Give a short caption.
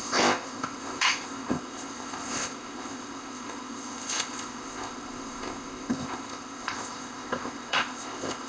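Metal parts clinking and knocking irregularly as the rear differential pinion, bearing and spacers are handled and fitted into the casing by hand.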